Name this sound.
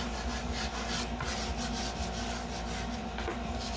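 chalk pastel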